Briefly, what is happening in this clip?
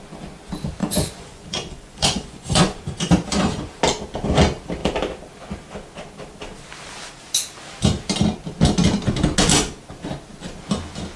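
Irregular clicks, taps and light knocks of a metal Samsung Frame TV wing bracket being handled and set in place against the wall.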